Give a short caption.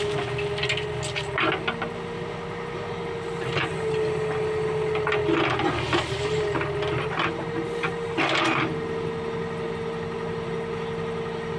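Case backhoe loader's engine and hydraulics running steadily, the pitch dipping briefly several times as the arm is worked.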